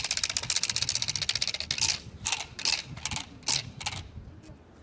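A decoy's training stick shaken to rattle, a fast dense clatter for about two seconds, then six short separate rattles.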